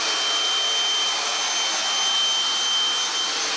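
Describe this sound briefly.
Cordless stick vacuum cleaner running steadily: a continuous rushing airflow with a steady high motor whine.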